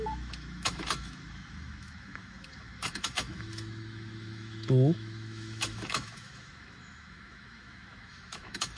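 Ignition key of a Tata Punch being switched on and off repeatedly, with sharp key clicks and the key ring jangling, cycled to reset the engine check light. Between about 3.5 and 5.9 s in, while the ignition is on, a steady hum sounds, with a short rising whine partway through; both stop when the key is turned off.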